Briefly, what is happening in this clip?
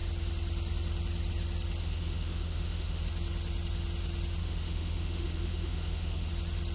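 Scania V8 diesel engine of a hooklift truck running at raised revs to drive the hooklift hydraulics as the arm lifts a container.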